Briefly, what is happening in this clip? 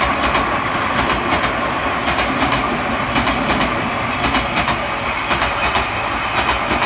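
Odakyu 3000 series electric commuter train passing over a level crossing, its wheels clattering over the rail joints in a run of quick, rhythmic clacks.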